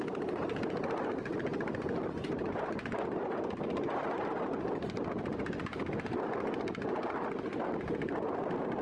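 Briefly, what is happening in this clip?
A boat engine running steadily, mixed with heavy wind on the microphone and choppy water slapping.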